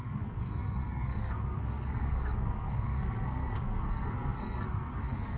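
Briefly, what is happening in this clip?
Peregrine falcon calling at the nest.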